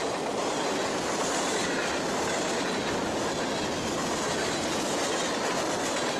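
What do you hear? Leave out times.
Freight cars (tank cars and covered hoppers) rolling past close by.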